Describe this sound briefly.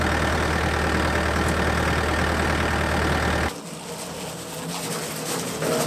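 Leafy cuttings rustling and crackling as they are pushed into a wooden bin.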